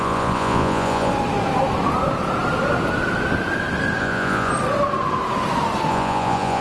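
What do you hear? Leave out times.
Emergency vehicle siren in wail mode over steady city traffic noise.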